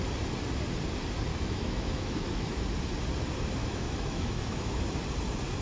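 Steady, loud rushing of a large waterfall heard from its brink, where the river pours over the rock edge.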